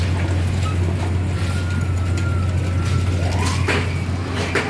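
Steady low hum of a running carnival ride and its machinery, with two sharp knocks near the end.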